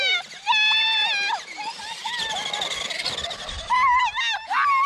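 High-pitched shouting and cheering: a short call at the start, then several long, drawn-out yells, with more shouts near the end.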